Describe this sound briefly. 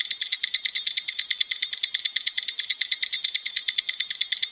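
Stopwatch ticking.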